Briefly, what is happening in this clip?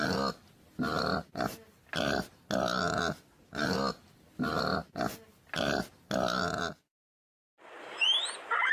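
Wild boar grunting, about a dozen short separate grunts. After a short pause, guinea pigs give several quick rising squeaks over a faint hiss.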